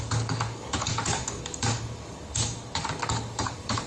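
Typing on a computer keyboard: a fairly faint, uneven run of keystroke clicks with short pauses, as an email address is typed in.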